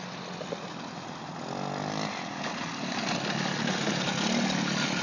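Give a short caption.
Small youth quad bike's engine heard across a dirt track, revving up and easing off several times as it is ridden, its pitch rising and falling with each throttle change.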